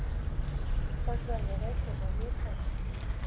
all the mornings of the ... - may 29 2013 wed